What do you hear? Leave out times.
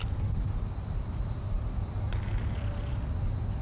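Outdoor wind noise on a body-worn camera microphone: a steady low rumble, with a steady high-pitched whine, a few faint bird chirps, and two or three sharp clicks from handling the rod and reel.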